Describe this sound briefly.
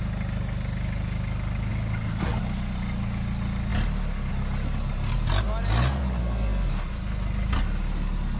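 Engine of a modified off-road comp truck crawling down a rock ledge.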